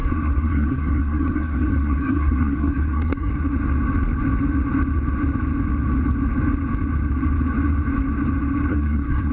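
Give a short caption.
Steady wind noise buffeting a bike-mounted action camera's microphone on a fast road-bike descent, mixed with road rumble from the tyres. A few sharp knocks from bumps in the road cut through it.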